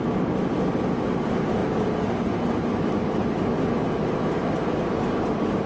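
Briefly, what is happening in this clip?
Loud, steady engine-room din of a Great Lakes freighter: the ship's large diesel main engine and surrounding machinery running, a continuous deep hum with a constant mechanical clatter.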